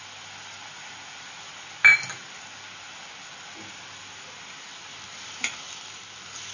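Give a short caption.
Mustard greens frying in a steel kadhai, a steady soft sizzle.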